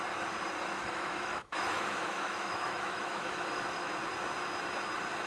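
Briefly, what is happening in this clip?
Flexible-shaft drain cleaning machine spinning its cable inside a blocked drain pipe: a steady motor whine with a rushing noise.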